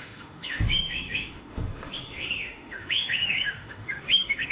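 Red-whiskered bulbuls chirping, a run of short, quick call phrases one after another, with a brief low knock about a second in.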